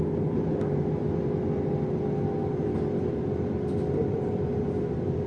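Cabin noise inside a LiAZ-6274 electric bus on the move: a steady hum and road noise with a constant tone held throughout, and a few faint clicks.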